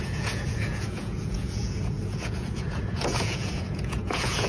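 Soft rustling of paper pages being handled and turned in a coloring book, with a few brief louder rustles in the second half.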